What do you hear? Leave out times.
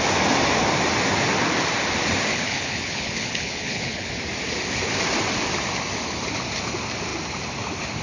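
Small Pacific waves breaking and washing up the beach, the surf swelling and fading in slow surges.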